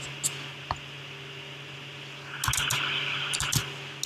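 Computer keyboard and mouse clicks: a few single clicks, then a quick cluster of key taps between about two and a half and four seconds in, over a faint steady low hum.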